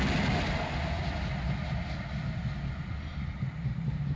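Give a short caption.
Sheffield Supertram tram passing close by on its rails.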